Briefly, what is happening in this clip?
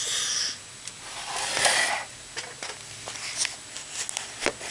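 Close handling noise.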